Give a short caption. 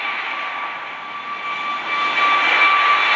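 Boeing 737 MAX 8's CFM LEAP-1B turbofan engines running as the jet taxis past: a steady two-note whine over jet rush.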